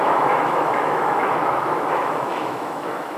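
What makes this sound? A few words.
applause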